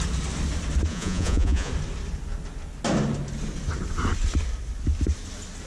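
Traction elevator cab running with a low rumble and a few knocks, then a sharp clunk a little over two and a half seconds in as it stops, followed by lighter thumps as the side-opening doors slide open.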